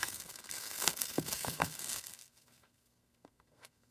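Cellophane shrink wrap crinkling and tearing as it is pulled off a trading-card box, stopping about halfway through.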